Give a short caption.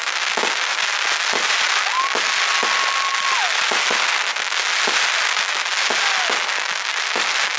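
Fireworks display: a dense, irregular series of bangs with crackling bursts.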